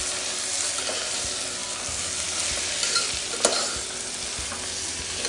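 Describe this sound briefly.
Vegetables, sprouts and freshly added ground spices frying in oil in a pan, sizzling steadily while a spatula stirs them.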